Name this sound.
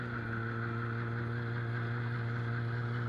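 snowmobile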